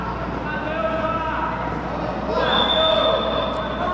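Players and spectators shouting in a futsal arena, with a short, steady blast of a referee's whistle about two and a half seconds in, stopping play as the ball goes out over the end line.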